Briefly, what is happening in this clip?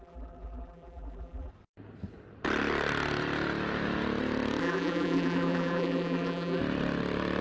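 UH-1Y Venom helicopter's twin turboshaft engines and rotor running steadily, heard from on board at the door-gun position.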